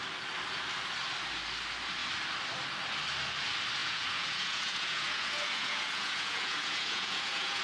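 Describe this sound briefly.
Model train running on layout track: a steady whirring hiss of the locomotive's motor and the wheels on the rails.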